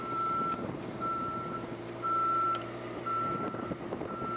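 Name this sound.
aerial lift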